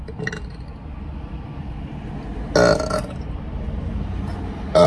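A woman burping twice, two short burps about two seconds apart.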